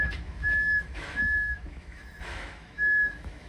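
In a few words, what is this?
whistle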